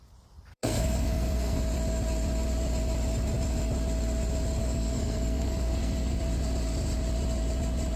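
Bobcat MT100 mini track loader's engine running steadily: a deep hum with a steady whine over it, starting suddenly about half a second in.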